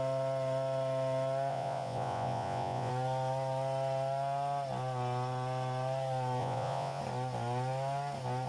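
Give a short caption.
Two-stroke chainsaw engine running at high revs.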